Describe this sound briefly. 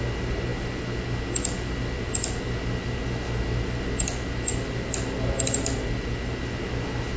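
Computer mouse clicking, about a dozen sharp, light clicks at irregular intervals, some in quick pairs, over a faint steady low hum.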